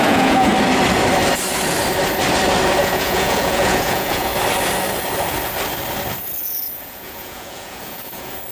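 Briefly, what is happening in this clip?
Electric freight train passing close by.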